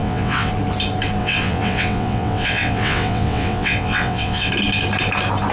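Mustard seeds spluttering in hot oil in a pressure cooker: irregular sharp pops and crackles, coming thicker from about three and a half seconds in, over a faint steady hum.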